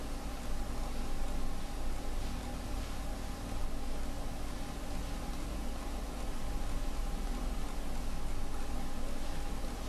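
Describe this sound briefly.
Steady background hum and hiss: a deep rumble with a few constant humming tones, its loudness swelling and falling a little.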